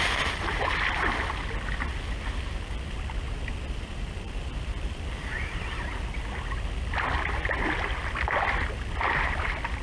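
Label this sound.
fish splashing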